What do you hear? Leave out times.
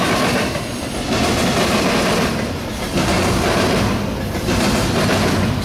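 Double-stack intermodal freight train rolling by.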